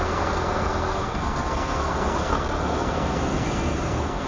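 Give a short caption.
Sport motorcycle engine running under way with wind rush on the microphone, its pitch rising and falling as the bike accelerates past a car.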